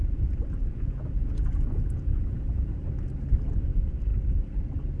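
Wind buffeting the microphone and water against a bass boat's hull: a low, uneven rumble with a few faint clicks.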